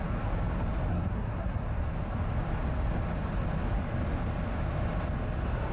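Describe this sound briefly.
1970 Chevrolet pickup truck driving at highway speed, heard from inside the cab: a steady engine drone with heavy low road rumble.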